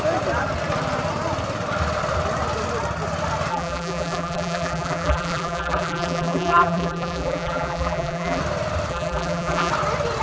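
A steady mechanical hum with a low rumble under it, mixed with the chatter and calls of people and children.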